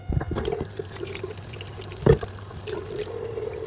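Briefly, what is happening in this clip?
Makeup brush being washed by hand at a bathroom sink: a few sharp separate clicks while the brush is worked in the palm.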